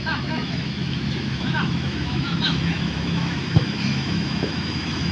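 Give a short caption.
Outdoor football pitch sound: distant shouting of players over a steady low hum, with a few sharp thuds of a football being kicked.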